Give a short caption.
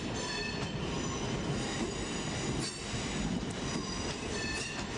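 Electric multiple-unit passenger trains running slowly over the station pointwork, the wheels squealing in shifting high tones on the curved track, with a steady rumble and scattered clicks from the rail joints.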